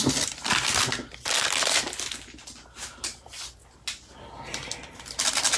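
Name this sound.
card pack wrapper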